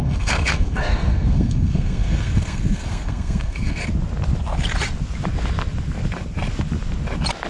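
Wind buffeting the microphone as a steady low rumble, with scattered small clicks and knocks of fishing gear being handled in a kayak.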